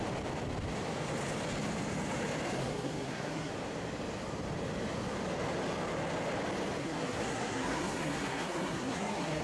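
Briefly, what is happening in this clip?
Freight train of empty intermodal well cars rolling past, with a steady clatter of steel wheels over the rail joints.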